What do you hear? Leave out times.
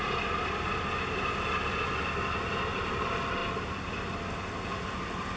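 Harbour tugboat's diesel engines running steadily, a high whine with overtones over a low drone.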